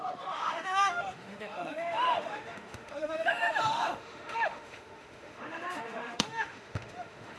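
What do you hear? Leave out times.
Players and spectators shouting and cheering during an outdoor volleyball rally, with sharp slaps of hands hitting the ball.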